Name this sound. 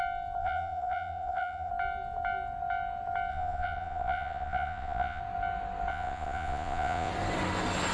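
level crossing bell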